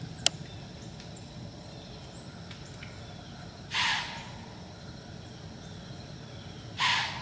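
Two short, breathy snorts from white-tailed does out of sight, about three seconds apart: the forceful blow deer give in alarm.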